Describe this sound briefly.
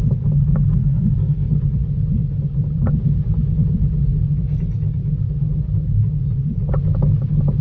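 Volvo EC220 DL excavator's diesel engine running steadily with a deep rumble, broken by short louder noisy surges.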